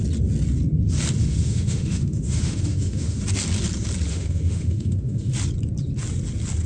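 Rustling of leafy plants and black plastic mulch as a hand handles the stems, a few brief rustles over a steady low rumble.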